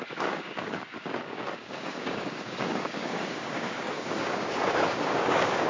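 Jet engines of a Boeing 757-300 rolling out just after touchdown on a rain-soaked runway, mixed with strong gusty wind buffeting the microphone. The sound grows louder in the second half.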